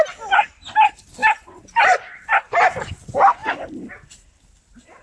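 German shepherd puppies yapping in a rapid string of high-pitched barks, two or three a second. The barking dies down about four seconds in, and a few fainter yelps follow near the end.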